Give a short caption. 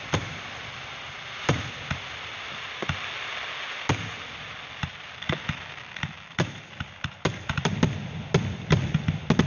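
Fireworks going off.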